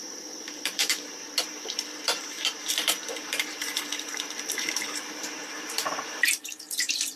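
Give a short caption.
A metal mesh sieve and skimmer knocking and clinking against a stainless steel pot as a sheet of boiled dough is lifted out of the water, with water dripping and sloshing.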